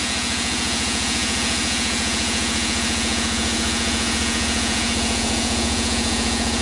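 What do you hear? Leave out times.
Large vertical band saw running steadily, its blade ripping through teak wood fed by hand, with a constant machine hum under the rasp of the cut.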